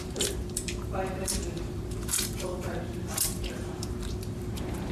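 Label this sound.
hand washing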